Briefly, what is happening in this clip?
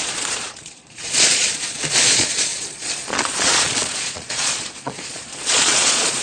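Plastic bags and paper packaging rustling and crinkling as they are handled, in irregular bursts with short pauses.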